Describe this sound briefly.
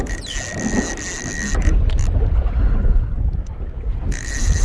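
Overhead fishing reel being cranked against a heavy fish.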